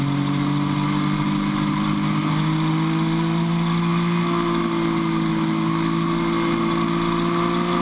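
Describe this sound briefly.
MV Agusta F3 800's three-cylinder engine running hard on a race track, heard from on the bike, its pitch slowly rising and falling through the corners.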